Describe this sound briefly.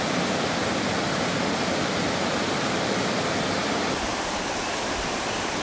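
Mountain creek rushing steadily beneath a footbridge.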